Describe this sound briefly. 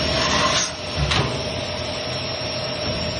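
Steady machine hum with a constant tone, from a gloved enclosure where catalytic converters are handled.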